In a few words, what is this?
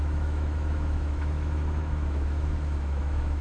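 vehicle engine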